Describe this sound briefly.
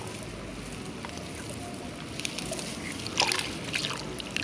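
A hand dipping into shallow pond water: light sloshing and trickling with a few brief splashes.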